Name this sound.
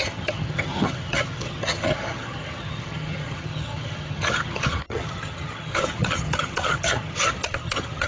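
mortar and pestle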